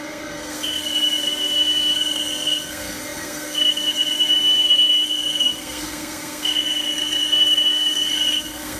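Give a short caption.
CNC lathe (DMG Gildemeister CTX 410) running under coolant while single-pointing a 5/8-18 thread.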